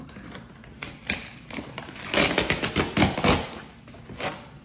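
Cardboard shipping box being pried and ripped open by hand: scattered taps and scrapes, then a dense run of cardboard crackling and tearing for about a second and a half around the middle, then a few more taps.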